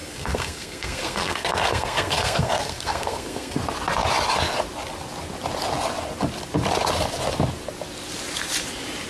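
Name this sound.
foil packet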